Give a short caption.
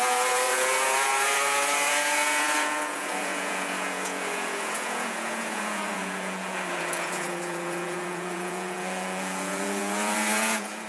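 Onboard, in-cabin sound of a 1999 Porsche 996 Carrera race car's flat-six engine under hard driving.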